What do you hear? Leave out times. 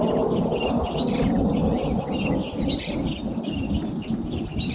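Outdoor ambience: many small birds chirping and singing over a low, steady background rumble.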